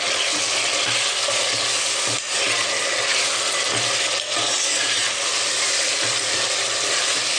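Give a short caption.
Marinated desi rooster pieces sizzling as they stir-fry in hot oil on a high flame, turned over and over with a metal ladle that clicks against the pot now and then. This is the searing stage that drives off the raw ginger-garlic smell.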